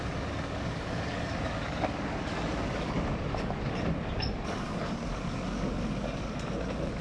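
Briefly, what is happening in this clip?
Heavy container trucks driving past close by, their diesel engines running under a steady wash of traffic noise, with a few short sharp sounds along the way.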